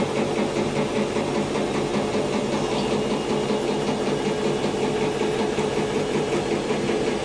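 A steady mechanical hum with a hiss, unchanging throughout.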